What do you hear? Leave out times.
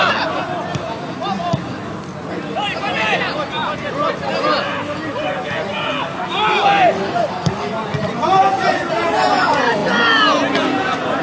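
Footballers and coaches shouting and calling to one another on the pitch, carrying across a stadium with no crowd noise, with a few sharp thuds in between.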